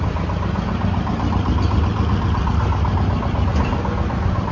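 Hyundai Venue compact SUV's engine idling steadily, with a fast, even ticking over a low hum.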